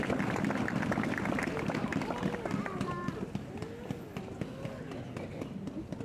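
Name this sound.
applause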